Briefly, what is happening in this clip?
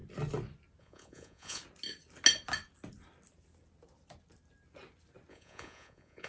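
People eating a noodle meal at a table: chewing.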